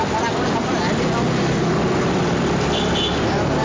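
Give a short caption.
Busy roadside street noise: motor traffic running steadily with short vehicle horn toots several times, over people talking nearby.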